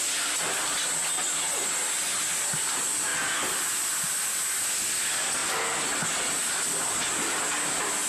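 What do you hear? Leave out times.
GN 3021C thermoforming machine running in production: a loud, steady hiss of air with a high-pitched whine over it and a few short squeaks.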